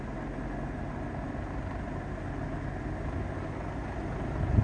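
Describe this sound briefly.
Heavily modified Tucker Sno-Cat with a GM 8.1-liter Vortec V8 running steadily as it climbs a hill on its tracks. There are two brief low thumps.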